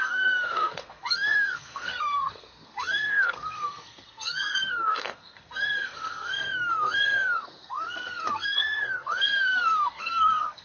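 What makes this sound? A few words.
kitten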